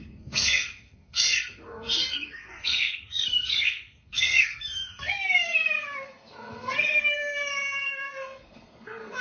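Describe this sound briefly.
Cats meowing over and over. It starts with spaced meows.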